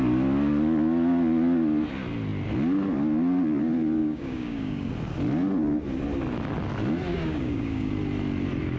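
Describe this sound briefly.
Kawasaki KX450 four-stroke single-cylinder motocross engine being ridden hard, its pitch climbing and falling again and again as the throttle is opened and shut through the track's turns and jumps.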